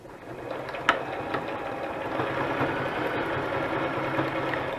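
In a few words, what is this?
sewing machine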